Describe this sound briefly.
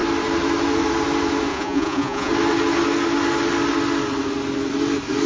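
Union Pacific Big Boy No. 4014 steam locomotive blowing its chime whistle in a series of long blasts with brief breaks, the grade-crossing warning, as it approaches. The whistle's chord sits over a rising rush of steam and running noise from the locomotive drawing near.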